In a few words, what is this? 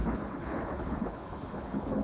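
thunder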